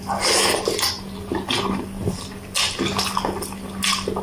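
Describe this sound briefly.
Close-up wet chewing and lip-smacking of a person eating mutton curry and rice by hand.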